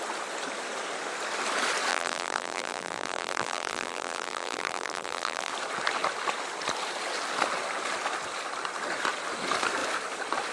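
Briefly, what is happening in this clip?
Fast river current rushing over rapids, a steady roar of water.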